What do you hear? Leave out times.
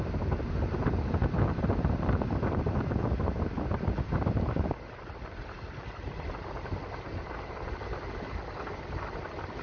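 Steady travel noise of a moving vehicle. It is heavier.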